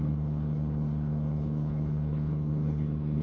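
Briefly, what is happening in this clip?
Straight-piped Cummins diesel in a Peterbilt 379 semi running at a steady highway cruise, heard from inside the cab: a loud, even drone with no shifts or changes in pitch.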